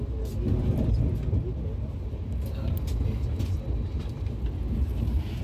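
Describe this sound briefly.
Passenger train running, heard from inside an AC chair car coach: a steady low rumble with scattered small clicks and rattles.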